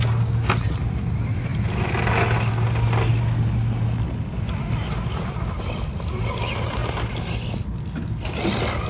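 Electric RC rock crawler, an Axial SCX10 II Deadbolt, climbing rock: its motor and drivetrain give a steady low hum through the first half, with its tyres scraping and scrabbling on the granite.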